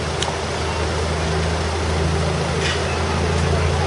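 A vehicle engine running steadily close by, a low even hum that holds one pitch.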